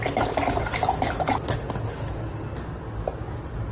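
A metal spoon stirring pre-workout powder into water in a plastic blender cup: liquid sloshing with small, irregular clinks and taps.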